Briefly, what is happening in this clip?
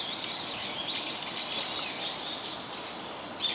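Many small birds chirping and twittering continuously over a steady background hum.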